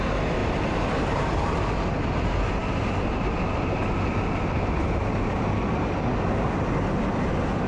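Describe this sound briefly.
Train running along the track, heard from the driver's cab: a steady rumbling rush of running noise.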